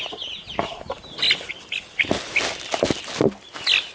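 Five-week-old chicks peeping in short, high, falling chirps, then rustling and handling noise with two sharp knocks, about three seconds in and half a second later, which are the loudest sounds.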